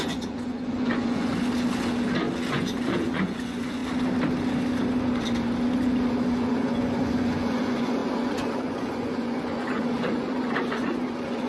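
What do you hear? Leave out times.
Doosan DX300LC excavator's diesel engine and hydraulics running with a steady hum while its hydraulic magnet works a pile of steel scrap, with scattered clanks and rattles of metal.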